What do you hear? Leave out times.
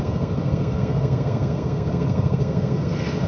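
Engines of a concrete mixer and a builder's hoist running steadily on site, mixing and lifting concrete for a roof slab pour.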